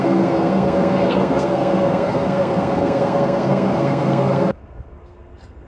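A steady mechanical drone with several held tones stops abruptly about four seconds in. A quartz wall clock then ticks once in the quiet.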